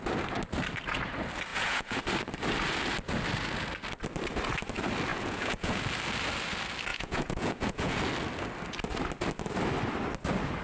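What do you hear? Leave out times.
Fireworks display: aerial shells banging in rapid, irregular succession.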